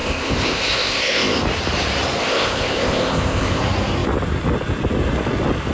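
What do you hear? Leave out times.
Wind rushing over the microphone of a moving motorcycle, a steady low rumble mixed with engine and road noise.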